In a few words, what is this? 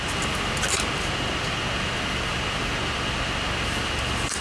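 tweezers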